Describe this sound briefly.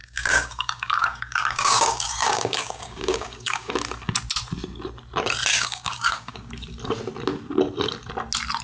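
Biting and chewing frozen Nik-L-Nip wax bottle candy.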